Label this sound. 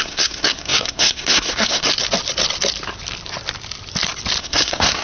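fish scaling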